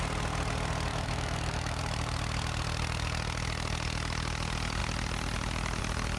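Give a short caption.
Tractor engine running steadily under load while driving a wheat thresher, a constant engine hum under a loud, even rushing noise from the threshing machinery.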